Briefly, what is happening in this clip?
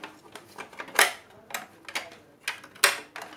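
Hard plastic and metal blender parts and tools being handled, clicking and clattering against one another and the work surface.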